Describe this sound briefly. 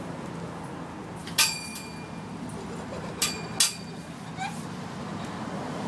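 Four sharp metallic clinks, each with a brief ring.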